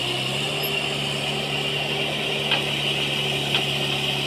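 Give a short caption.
JCB JS140 tracked excavator's diesel engine running steadily under load, with a steady hydraulic whine.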